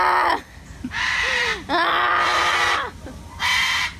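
White cockatoo screeching, a series of loud harsh calls about once a second with short pauses between them.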